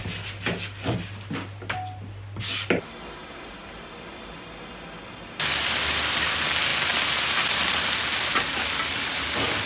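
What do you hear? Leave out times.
Rubbing, pressing and tapping as hands work floured somsa dough on a wooden table, over a low steady hum.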